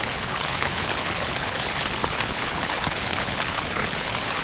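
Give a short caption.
Steady rain falling on a tarp tent, an even patter with an occasional louder drop.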